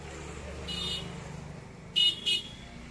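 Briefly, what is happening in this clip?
Road traffic with a vehicle engine running and short horn toots.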